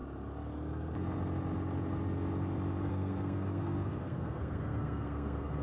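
Yamaha YBR-G 125 cc single-cylinder four-stroke motorcycle engine running under way, with steady wind and road noise. The engine note climbs a little in the first seconds, then holds steady. A single sharp click comes about a second in.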